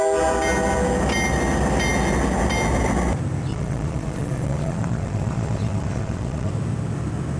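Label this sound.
locomotive horn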